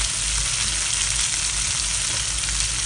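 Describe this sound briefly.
Oil sizzling in a stainless steel wok with browned garlic and ginger.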